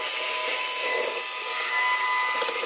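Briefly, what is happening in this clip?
iRobot Roomba s9 robot vacuum running on its lowest power setting, a steady motor whine and hum as it cleans across a hardwood floor.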